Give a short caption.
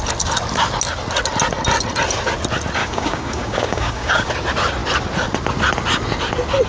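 Dogs playing rough together.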